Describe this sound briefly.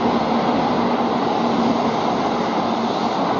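N700A Shinkansen high-speed train departing the station: a steady rush of wheels and running gear as it pulls away along the track.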